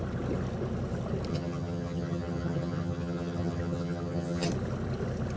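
Boat underway at slow speed: a steady low motor rumble with water washing along the hull.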